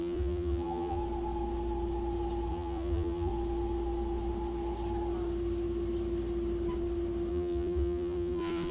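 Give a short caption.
Skyfire SVM-2 CNC mill running with flood coolant on an aluminum part: a steady hum throughout.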